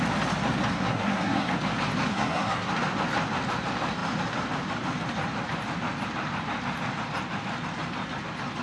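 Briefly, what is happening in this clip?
Steam locomotive No. 40 and its train of passenger coaches running past on the rails, a steady loud clatter and rumble of the train.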